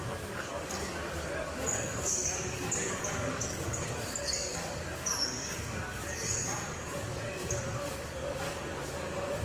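Echoing sports-hall ambience with distant voices and about a dozen short, high squeaks of athletic shoes on the wooden court floor, clustered between about a second and a half and seven seconds in.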